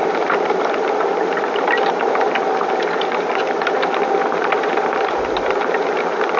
Grybeliai, Lithuania, tiny tiny ice
contact microphones on the list of very tiny ice...in the begining you can hear a plane flying above...